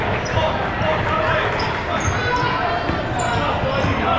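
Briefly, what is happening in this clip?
A basketball being dribbled on a hardwood gym floor during live play, with players and spectators calling out and talking, echoing through a large hall.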